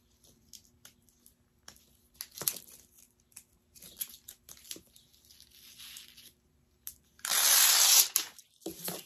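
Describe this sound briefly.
Self-adhesive rhinestone trim being handled, peeled and pressed onto a glitter mat-board frame: scattered crinkles, taps and rustles.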